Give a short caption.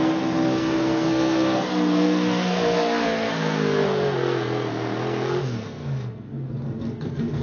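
Unlimited-cubic-inch Outlaw 4x4 pulling truck's engine at full throttle under the sled's load. Its pitch holds.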